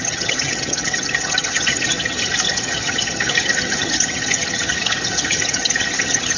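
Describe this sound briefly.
Aquarium water bubbling steadily from an air line's bubble stream, with a constant fine crackle.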